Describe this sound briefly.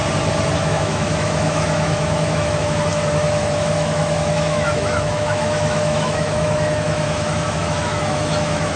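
Motorboat engine running steadily at speed, a constant drone with a fainter steady whine above it, over the rush of water past the hull.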